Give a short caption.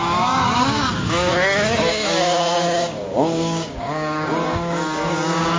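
Small two-stroke engines of several radio-controlled short-course trucks racing together, each revving up and down in quick throttle bursts. The pitches rise and fall and overlap throughout.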